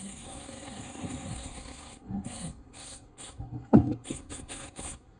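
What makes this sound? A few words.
spray can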